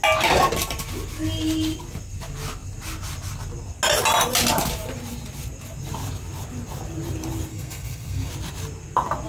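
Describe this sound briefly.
Stainless steel kitchen vessels clattering and clinking in a sink as they are handled and washed.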